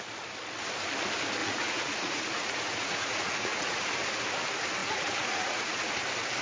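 Steady rush of running water, cutting off abruptly near the end.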